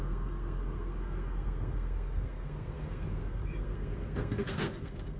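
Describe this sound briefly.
Steady low rumble of street traffic.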